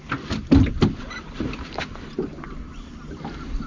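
Irregular knocks and clicks aboard a small fishing boat, with the loudest sharp knock about three quarters of a second in and lighter ones spread through the rest.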